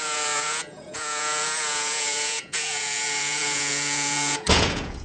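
Electric jigsaw cutting a strip of wood: the motor runs with a high whine in three runs of about one to two seconds each, with short breaks between, then stops about three-quarters of the way through.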